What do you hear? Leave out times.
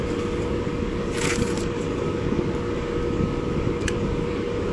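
Steady low rumble of churning water and wind, with a constant machine hum beneath it.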